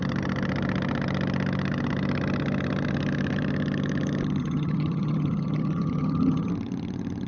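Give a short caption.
Honda Magna V4 motorcycle engine pulling away, its pitch rising as it accelerates.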